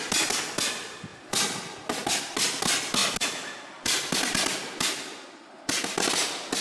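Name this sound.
fireworks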